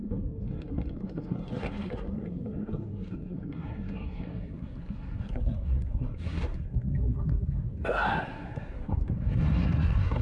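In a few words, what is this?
wind and water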